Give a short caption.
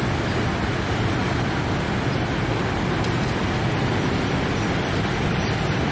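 Steady roadway traffic noise, an even rumble of passing vehicles.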